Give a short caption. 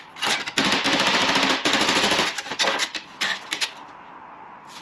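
A strip of sheet steel being hammered and bent into shape on a metal workbench: long spells of rapid metallic clatter and scraping, broken by short pauses.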